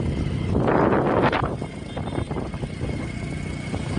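Motorcycle ridden along a dirt road: the engine's steady rumble mixed with wind on the microphone, with a louder rush of noise about a second in.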